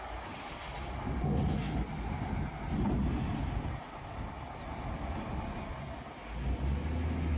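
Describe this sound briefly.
A coach bus driving over a steel ferry loading ramp, its tyres clanking across the ramp plates over the engine's low running.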